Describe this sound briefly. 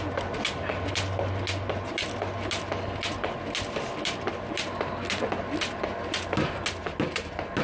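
A jump rope slapping the concrete patio on each turn, along with sneakers landing, in a quick, even rhythm of sharp clicks.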